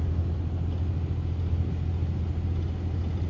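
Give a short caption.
Bus engine and road noise heard from inside the passenger cabin while the bus travels at speed: a steady low drone.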